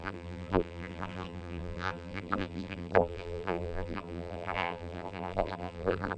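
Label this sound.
water lapping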